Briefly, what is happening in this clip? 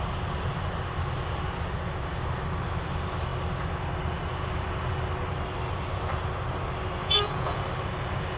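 Heavy road-milling machine and the dump truck it loads running with a steady low rumble as old runway asphalt is milled.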